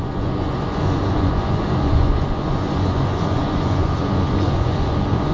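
Steady low hum of a vehicle, a few held low tones over street noise.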